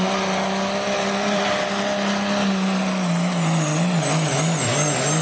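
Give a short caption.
Dodge Ram turbo-diesel pickup running flat out under load while pulling a sled, with a steady high turbo whistle over the engine.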